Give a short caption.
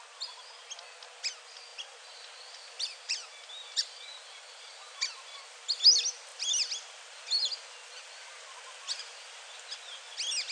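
Birds chirping and calling: many short, high calls scattered throughout, some in quick runs, over a steady hiss.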